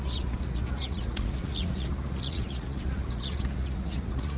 台大醉月湖, Da’an Dist., Taipei City - Many sparrows
At the university, Bird sounds, Goose calls, Many sparrows